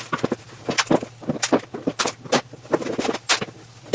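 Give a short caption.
Thin plastic sheeting crinkling.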